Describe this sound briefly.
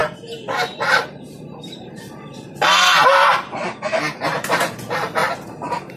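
A flock of domestic geese honking: a run of short honks.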